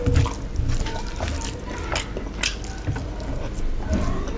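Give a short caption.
Close-up wet chewing and lip-smacking of a person eating rice and curry by hand, with many short moist clicks.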